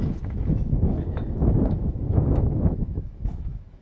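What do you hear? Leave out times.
A heavy wheelie bin full of plastic bottles and cans being tipped out, the containers clattering and clinking as they slide out in three long rushes with pauses between.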